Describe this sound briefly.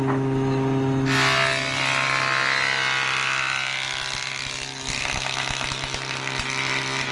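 Combination woodworking machine's planer/jointer motor running with a steady hum.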